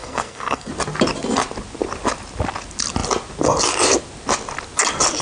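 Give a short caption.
Close-miked chewing of a mouthful of rice and greens.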